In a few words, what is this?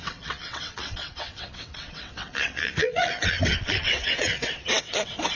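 laughter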